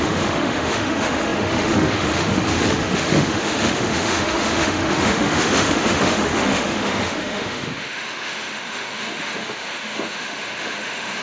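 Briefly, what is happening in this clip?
Freight train tank cars rolling past, a steady rumble and clickety-clack of steel wheels over the rail joints.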